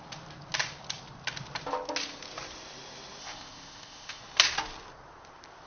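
Burning and handled firewood at a wood-fired clay tandoor: irregular sharp cracks and knocks, the loudest a little past halfway.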